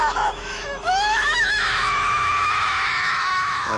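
A woman screaming in pain. Broken, wavering cries in the first second give way to a rising shriek about a second in, then one long high scream held to the end.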